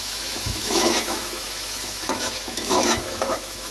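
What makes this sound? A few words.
frying pan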